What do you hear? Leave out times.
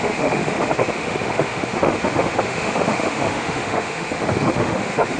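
Ocean surf breaking and washing up the beach: a continuous rushing that rises and falls in level, with wind buffeting the microphone.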